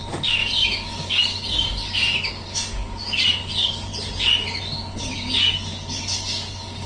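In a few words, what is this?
songbird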